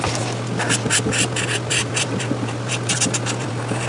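Felt-tip 'Magic Color' marker scratching across the paper of a coloring booklet in quick short colouring strokes, about four a second, starting about a second in.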